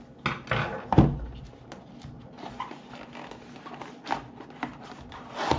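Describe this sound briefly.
Cardboard packaging of a power strip being handled and opened: irregular knocks, taps and scrapes as the box is turned over and the packaged strip is slid out of its cardboard sleeve.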